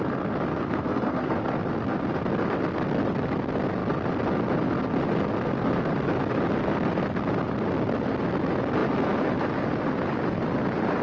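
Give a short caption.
Heavy wind rushing over the microphone of a Yamaha R15 V4 ridden at speed.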